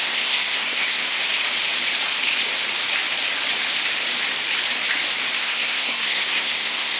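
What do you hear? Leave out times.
Heavy rain falling steadily, with water pouring off a roof edge.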